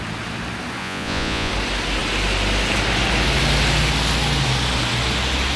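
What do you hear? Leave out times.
Road traffic on a rain-wet street: cars passing with engines running and tyres hissing on the wet road, over a steady hiss of rain.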